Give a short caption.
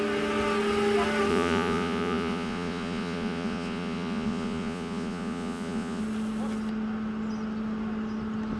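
A CFR passenger train of red coaches passing close by, its wheels clattering rhythmically over the rail joints.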